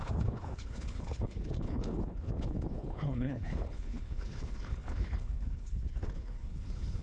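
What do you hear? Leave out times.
Mountain bike riding down a rocky dirt trail: knobby tyres rolling over dirt, rock slabs and dry leaves, with frequent clicks and knocks from the bike rattling over bumps, heard through a chin-mounted action camera with wind on its microphone.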